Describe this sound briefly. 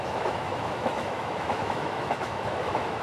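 KiHa 40 diesel railcar running on jointed track.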